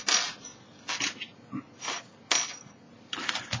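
Small metal dart parts clinking and rattling as they are handled: a series of short, sharp clicks, some with a faint metallic ring.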